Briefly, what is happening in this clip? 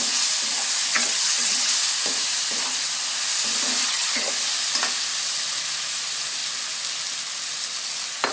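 Tomatoes, onions and chili sizzling in a hot metal wok while a spatula stirs them, scraping and tapping against the pan.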